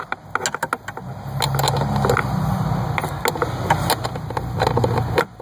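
Small, irregular metallic clicks and taps of a screwdriver-handle driver with a swivel socket and extension turning a screw, over a steady low hum.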